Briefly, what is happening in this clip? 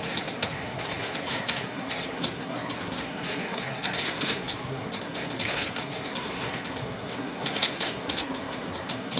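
Small feed pellet plant machinery running with a steady hum, while pellets pour from the discharge chute and clatter onto a pile in irregular clusters of sharp ticks.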